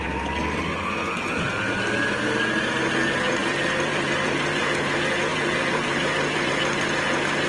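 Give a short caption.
Electric stand mixer running its flat beater through cake batter in a steel bowl.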